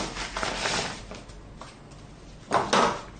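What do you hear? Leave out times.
A sheet of paper rustling and crackling as it is handled and sliced with a Joker Rabbit fixed-blade knife to test its factory edge.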